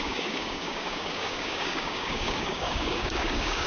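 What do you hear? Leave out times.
Small sea waves washing and breaking over rocks, swelling and ebbing, with wind buffeting the microphone now and then.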